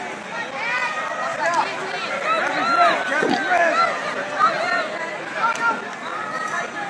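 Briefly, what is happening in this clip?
Many people talking and calling out at once in a large hall, a continuous babble of overlapping voices with no single clear speaker.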